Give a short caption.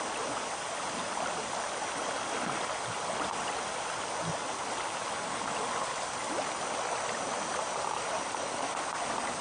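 Steady rushing outdoor background noise.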